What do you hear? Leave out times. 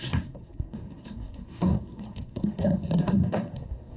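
Plastic tape being wrapped around a pair of cylindrical lithium-ion cells: irregular crinkling, rubbing and squeaking of the tape, with small clicks and taps as the cells are handled.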